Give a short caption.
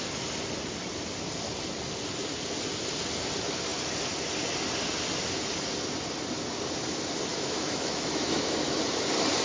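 Ocean surf: waves breaking and washing in a continuous rush.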